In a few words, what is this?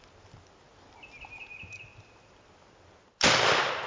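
shotgun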